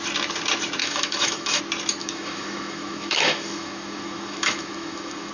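Small clicks and ticks of a mini screwdriver turning out the Torx screws of a CPU heatsink, with one sharper click about three seconds in, over a steady low hum.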